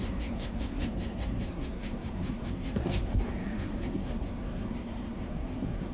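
A marker tip scratching quickly over paper as a stamped image is coloured in, about six short strokes a second, faint and fading away after four seconds or so. A single soft knock comes about three seconds in.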